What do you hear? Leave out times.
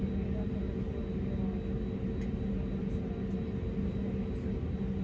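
Steady drone inside the cabin of an Airbus A320-251N with its CFM LEAP-1A engines running: an even rumble with a constant low hum, holding level without any rise in pitch or loudness.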